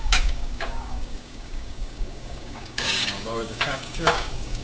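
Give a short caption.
Metal spatulas scraping and clicking on the steel cooktop of a Blackstone griddle as shrimp and diced tomatoes are turned, with the food sizzling.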